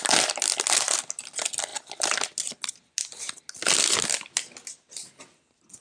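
Cellophane wrapper of a trading-card pack crinkling and rustling as hands work it open, with a second loud burst of crinkling about four seconds in and only faint rustles after.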